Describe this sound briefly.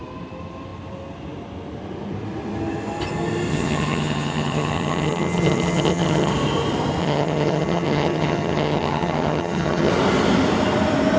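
Class 465/466 Networker electric multiple unit pulling away: the traction motors whine in several tones that climb steadily in pitch as it accelerates, over rising wheel-and-rail noise.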